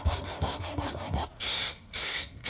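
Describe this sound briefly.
An aerosol spray can of filler primer sprays in short hissing bursts.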